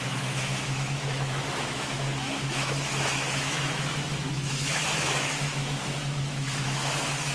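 Small waves breaking and washing up the sand in repeated surges. Under them runs a steady low engine drone.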